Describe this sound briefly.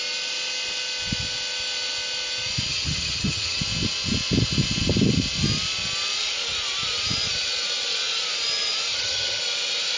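Toy quadcopter's small electric motors and propellers whining steadily.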